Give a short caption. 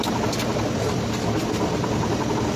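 A utensil stirring and scraping a thickening maja blanca mixture in a cooking pot, with light irregular clicks over a steady low noise. He stirs it continuously on low heat so that the bottom does not burn.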